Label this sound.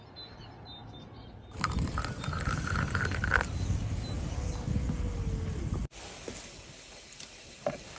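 pouring water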